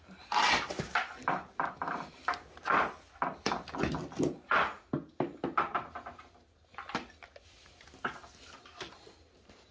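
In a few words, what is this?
handling noise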